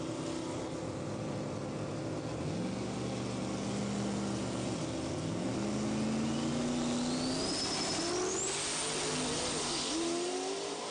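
Drag race cars' engines revving hard as they launch and run down the strip, the engine note climbing in several steps. A high-pitched whine rises in the middle.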